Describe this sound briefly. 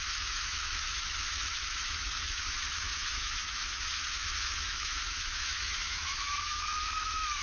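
Steady, even hiss of cabin noise inside a light aircraft taxiing with its propeller turning, over a low rumble.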